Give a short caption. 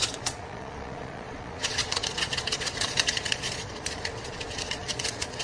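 A fork beating eggs in a ceramic bowl.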